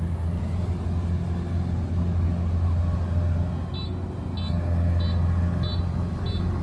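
Kubota DC-93 rice combine harvester running steadily under load, its diesel engine and threshing machinery working as it cuts and threshes rice. From about three and a half seconds in, six short high beeps sound at an even pace, about two-thirds of a second apart.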